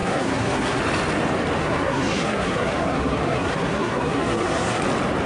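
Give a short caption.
Steady harbour ambience across open water: a continuous wash of noise over a low hum.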